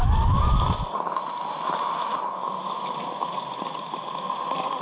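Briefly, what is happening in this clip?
RC rock crawler's electric motor and gearbox whining as it climbs, with tyres crunching and clicking over loose shale.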